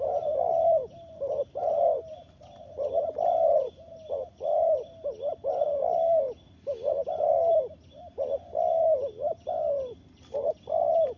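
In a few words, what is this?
dove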